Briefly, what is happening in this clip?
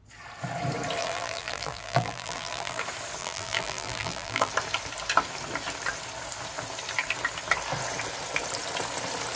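Minced-meat chapli kebab patty shallow-frying in hot oil in a pan.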